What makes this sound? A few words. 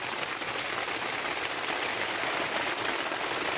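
rain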